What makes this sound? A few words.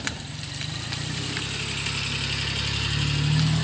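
van engine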